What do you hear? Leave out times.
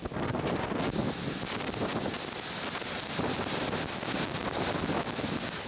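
Hurricane-force wind gusting through trees, with wind-driven rain and heavy wind buffeting on the microphone. The noise rises and falls in gusts, with several brief lulls.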